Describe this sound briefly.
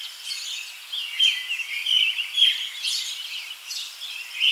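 Birds chirping: many short, irregular high-pitched calls overlapping continuously.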